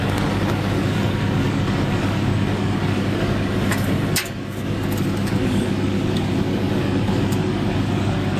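Steady, loud hum and whir of a fiber laser welding machine's electrical cabinet and its cooling fan running, with a few brief clicks around the middle and once more later.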